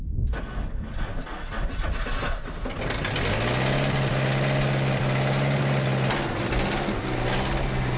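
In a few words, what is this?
skid steer engine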